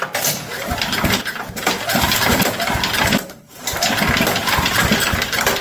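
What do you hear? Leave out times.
Craftsman wood chipper's Tecumseh engine being cranked with its recoil pull-start cord, in three long bouts of rapid rattling compression strokes, without firing. It gets no fuel: the carburettor's mixture jets are still screwed shut.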